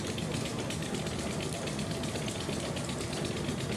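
Thomas and Smith Ericsson-type hot air engine running steadily, its flywheel turning, with an even rhythmic mechanical clatter.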